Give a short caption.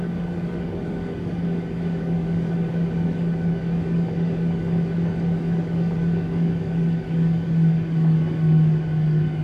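Boeing 737-800's CFM56 engines at low taxi power, heard from inside the cabin over the wing, with a steady hum of cabin air.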